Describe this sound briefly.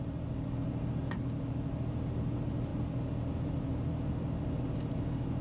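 Engine running steadily at idle, a constant low drone, with about five sharp metallic clinks of steel tools striking the rail and joint bolts scattered through it.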